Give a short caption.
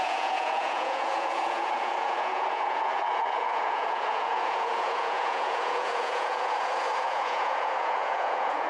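Tokyo Metro 03 series subway train pulling out of an underground station platform.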